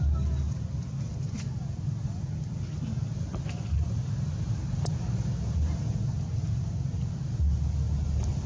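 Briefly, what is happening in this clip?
Outdoor background of steady low rumble with wind buffeting the microphone.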